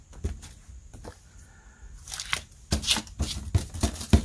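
A rubber text stamp being inked on a pad and pressed by hand onto a card: faint taps and paper rustling. From about halfway in come a run of clicks and several soft, dull knocks.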